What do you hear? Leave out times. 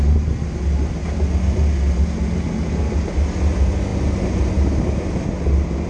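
Off-road vehicle driving along a trail: a continuous engine and drivetrain rumble, heavy in the low end.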